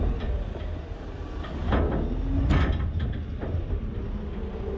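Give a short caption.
JCB 531-70 telehandler's diesel engine running under load with a faint changing hydraulic whine, while its steel bucket pushes a heap of split firewood across a concrete pad. The logs clatter and tumble against each other and the bucket.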